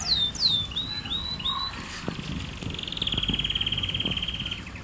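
A small songbird singing: a few quick down-slurred whistles, then a fast, even trill lasting a couple of seconds.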